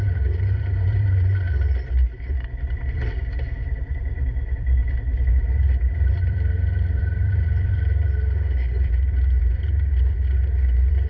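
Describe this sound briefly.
Polaris RZR 1000 side-by-side's parallel-twin engine running at low speed while crawling over rock, its pitch rising and falling with the throttle, heard from inside the open cab. A few short knocks come through now and then.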